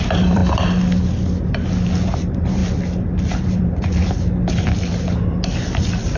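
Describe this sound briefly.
Silicone spatula stirring thick cookie dough with chocolate chunks in a glass bowl, a faint scraping and rubbing.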